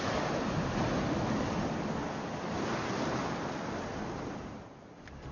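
Heavy ocean surf: big waves breaking and washing over rocks, a steady rushing noise that dips in level about four and a half seconds in.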